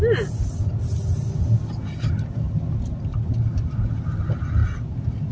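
A draw on an Orion Bar 7500 disposable vape at the start, then a breathy exhale of vapour about three and a half seconds in that lasts a little over a second, over the steady low rumble of a car cabin.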